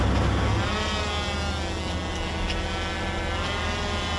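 A steady buzzing drone of a motor, its pitch wavering slightly, over a low rumble in the first second, with a few faint ticks.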